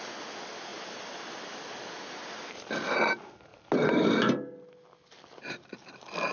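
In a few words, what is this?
hose spray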